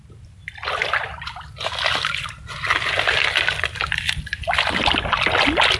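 Shallow stream water sloshing and splashing as a hand swishes a plastic toy truck through it to rinse off the mud. It starts about half a second in and comes in uneven surges, with a short lull a little past the middle.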